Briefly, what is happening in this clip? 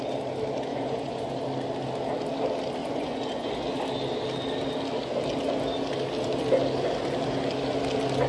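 O-gauge model passenger cars rolling past on track, a steady rumble of metal wheels on rail.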